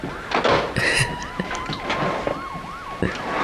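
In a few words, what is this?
siren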